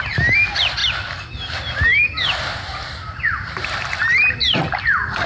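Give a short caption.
Hands splashing and squelching in shallow muddy paddy water, with small knocks as fish are dropped into a plastic jug. Short rising chirps sound repeatedly in the background.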